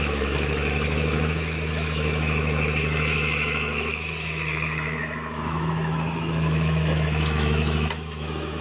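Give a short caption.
Komatsu PC200 hydraulic excavator's diesel engine running steadily under working load as the boom and bucket dig and swing, with a higher whine that swells and fades.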